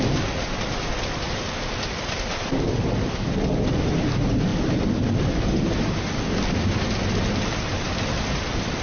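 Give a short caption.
Thunderstorm: heavy rain pouring steadily while thunder rumbles in low, rolling peals that swell and fade several times.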